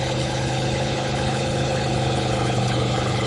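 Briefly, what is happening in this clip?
Linn tractor's engine running steadily as it hauls a train of sleighs along, getting gradually louder as it comes closer.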